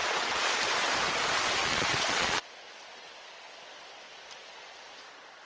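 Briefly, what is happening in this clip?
Shallow river water running and gurgling over cobbles, heard in several spliced clips.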